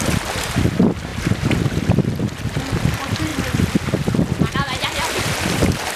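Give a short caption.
Wind buffeting the microphone over the sound of the sea lapping around the rocks, in uneven gusts.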